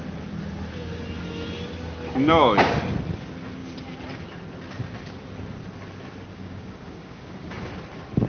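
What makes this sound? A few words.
wind noise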